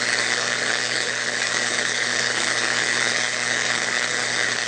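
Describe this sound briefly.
Flux-cored arc welding: the wire-feed welding arc gives a steady, continuous crackle, with a low electrical hum underneath.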